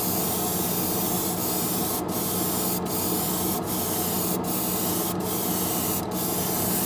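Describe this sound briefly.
Airbrush spraying paint onto a small plastic model part.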